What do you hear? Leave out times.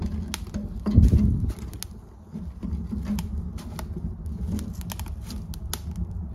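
Kindling fire crackling in a cast-iron potbelly stove: irregular sharp pops and snaps over a low steady rumble.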